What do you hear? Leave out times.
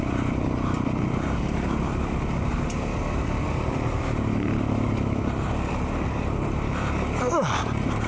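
On-board sound of a KTM single-cylinder dirt motorcycle engine running on a trail under changing throttle: a steady drone.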